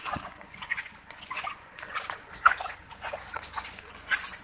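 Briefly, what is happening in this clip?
Shallow floodwater running over a concrete lane, trickling and sloshing.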